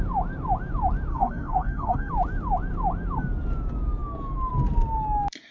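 Siren yelping, its pitch rising and falling about three times a second over a low rumble, then switching about halfway to a single tone that slides steadily down for about two seconds before cutting off abruptly near the end.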